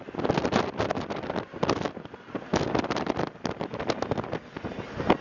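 Wind buffeting the microphone in irregular, rapid gusts over a low rumble.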